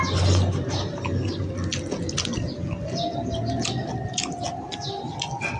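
Close-up chewing and lip-smacking of a person eating ripe tomato and grilled milkfish with rice: a steady string of short mouth clicks and smacks.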